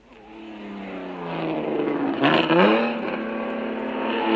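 Car engine fading in and accelerating hard, its pitch climbing, dropping once midway as at a gear change, then climbing again.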